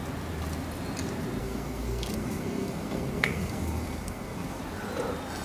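Shortcrust pastry dough of flour, cold butter and egg being squeezed and worked by hand in a glass bowl: faint, soft squishing with a few small clicks.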